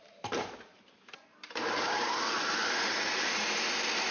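Ninja Professional 1000-watt countertop blender: a couple of knocks as the jar is set onto the base, then the motor starts a little under two seconds in and runs loud and steady, pureeing boiled tomatillos, chiles, onion and garlic with a little water into salsa verde.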